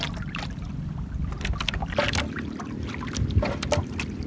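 Steady low rumble of wind and water around a small wooden outrigger boat, with scattered light clicks and taps as a fish is unhooked from a longline.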